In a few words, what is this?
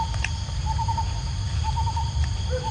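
bird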